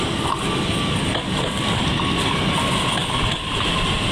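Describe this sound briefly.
Newag Impuls electric multiple-unit passenger train passing close by: a steady rumble and hiss of wheels on rails, broken by many irregular sharp clacks as the wheels run over rail joints and points.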